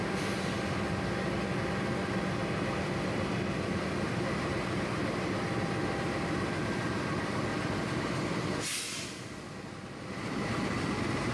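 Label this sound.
locomotive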